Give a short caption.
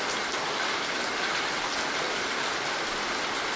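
Steady rain falling: a dense, even hiss with individual drops ticking now and then.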